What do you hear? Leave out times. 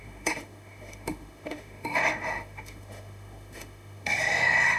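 Metal fork clinking and scraping on a plate while picking up crumbled cheese: scattered sharp clinks.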